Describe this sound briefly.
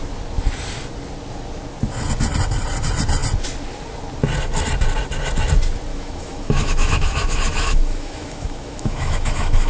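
HB pencil drawing on copy paper: short bursts of graphite scratching as small strokes are sketched, with brief pauses between them.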